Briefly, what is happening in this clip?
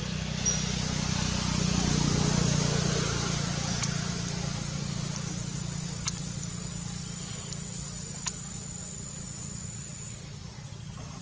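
A motor vehicle passing in the distance.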